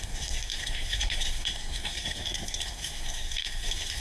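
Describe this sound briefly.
Underwater ambience: a steady, dense crackle of small clicks.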